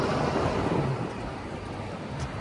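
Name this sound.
road traffic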